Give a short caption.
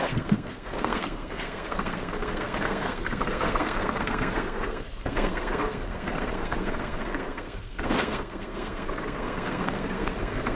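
Commencal Meta TR mountain bike descending a dirt trail, heard close up from a GoPro: a steady rush of tyres on dirt, broken by frequent clicks and knocks from the chain and frame over rough ground.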